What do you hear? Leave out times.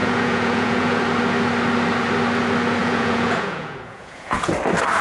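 Home-made dyno's coil-wound electric motor spinning its rotor on the bench.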